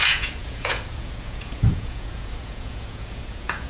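Handling noises from a small makeup product and its packaging: a short scraping rustle just after the start, a softer one about a second in, a low thump near two seconds, and a sharp click near the end.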